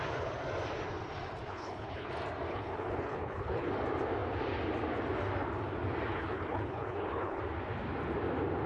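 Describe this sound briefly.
Jet airliner landing.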